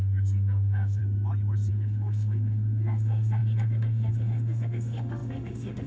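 Steady low drone inside the cabin of a Boeing 737-700 taxiing, easing slightly near the end, with a voice over the cabin PA above it.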